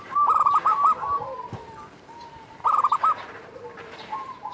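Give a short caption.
Zebra dove (perkutut) cooing.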